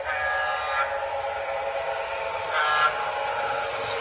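Onboard sound of a Broadway Limited HO-scale GG1 electric locomotive model: its horn blows one long blast, then a short one about three seconds in, over a steady electric running hum from the model's speaker.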